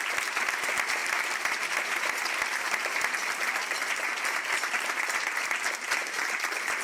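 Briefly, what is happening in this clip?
Audience applauding, loud and close, with many hands clapping at once.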